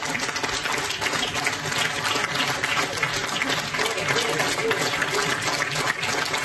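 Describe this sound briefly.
Applause from an audience and the band members clapping, steady throughout, with a few voices mixed in.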